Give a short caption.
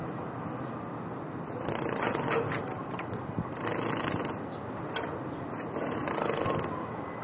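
Java sparrow bathing in a clip-on cage bath.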